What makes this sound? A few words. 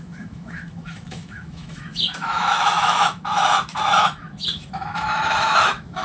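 chicken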